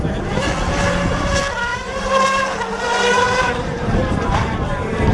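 Ford Fiesta rallycross car's engine revving hard, its pitch climbing for a few seconds as it accelerates.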